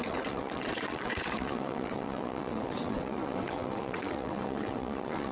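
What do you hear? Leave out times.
Close-up crunching of imo kenpi, hard candied sweet-potato sticks, being chewed.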